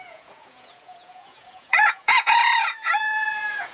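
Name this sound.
rooster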